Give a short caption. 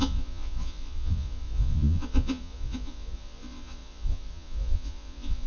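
Wind buffeting an outdoor camera microphone in an irregular low rumble, with scattered sharp clicks.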